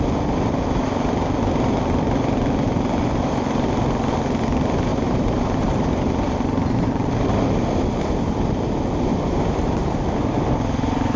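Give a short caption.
Motorcycle engine running while riding at speed on a gravel road.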